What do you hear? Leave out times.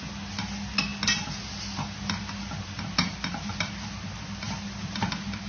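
Spatula scraping and clicking against a metal pot as thick masala is stirred and fried, in quick irregular strokes over a faint sizzle. A steady low hum runs underneath.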